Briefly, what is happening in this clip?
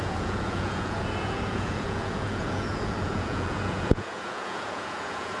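Steady background rumble of road traffic.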